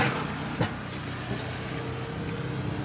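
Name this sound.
motorcycle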